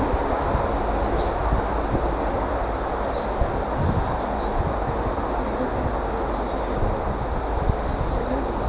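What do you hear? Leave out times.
A steady, high-pitched chorus of insects, with a low rumble underneath.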